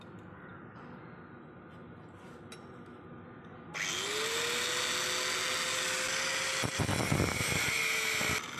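An electric angle grinder is switched on about halfway through, its motor whine rising as the disc spins up, and runs loud for about four and a half seconds, cutting a piece of steel, before it is switched off.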